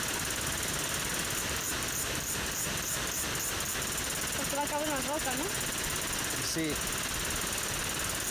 Soundscapes > Nature
Tat Kuang Si Waterfall, Laos (March 24, 2019)
Recording of the Tat Kuang Si Waterfall in Laos. Features the sound of rushing water surrounded by jungle ambiance.
waterfall, Si, Tat, jungle, Kuang, ambient, water, nature, flow, natural, Laos, tropical